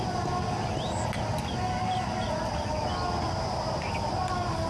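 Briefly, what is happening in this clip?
Rural outdoor ambience: scattered short bird chirps over a steady high insect drone, with a low steady rumble underneath.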